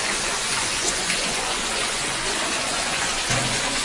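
Steady rush of water from an indoor waterfall cascading down a planted rock wall into a pool.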